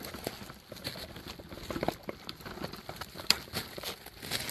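Thin clear plastic bag crinkling and rustling in irregular little crackles as it is handled.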